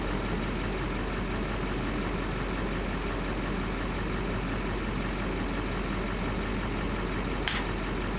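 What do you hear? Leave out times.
Steady rumble of an idling vehicle engine.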